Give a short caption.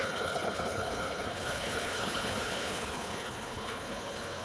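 Hand-held propane torch burning with a steady hiss as it heats a 1-inch 18-gauge steel tube to swage it out.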